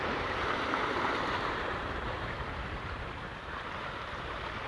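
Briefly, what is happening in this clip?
Ocean surf washing onto a rocky shoreline, a steady rush that swells and eases as the waves come in.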